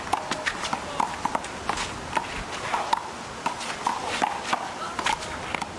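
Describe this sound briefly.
A rubber handball smacked by open hands and off a concrete wall and court during a fast one-wall rally: repeated sharp slaps and knocks at uneven intervals, with players' voices and shouts alongside.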